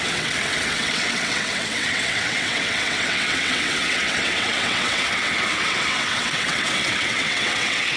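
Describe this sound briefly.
N gauge model train running along the track, heard from a camera riding on board: a steady whirring rattle from the motor and the wheels on the rails.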